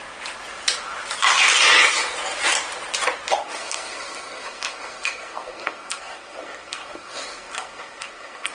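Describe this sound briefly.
Crisp apple being bitten and chewed.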